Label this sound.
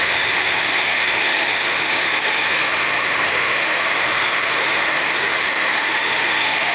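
hair dryer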